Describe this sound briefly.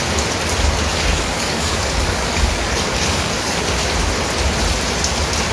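Steady rain falling on a clay-tile roof and garden leaves: an even, unbroken hiss with many small drop impacts ticking through it.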